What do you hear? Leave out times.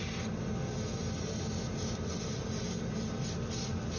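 Airbrush spraying a matte clear coat.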